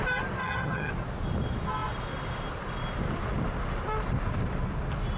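Vehicle horns tooting in slow highway traffic: a few short toots in the first second, then single toots around two seconds and four seconds in. Under them runs the steady low rumble of the motorcycle ride.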